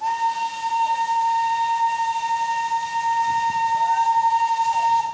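Darjeeling Himalayan Railway steam locomotive's whistle blowing one long, steady, high blast of about five seconds, with a hiss of steam around the note.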